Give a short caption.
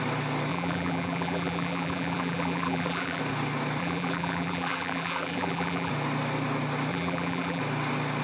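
Small engine driving a grass-chopper (chaff cutter) as its blades chop dry rice straw fed in by hand.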